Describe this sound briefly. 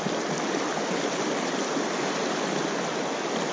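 Shallow, rocky river rushing steadily over cobbles in a riffle.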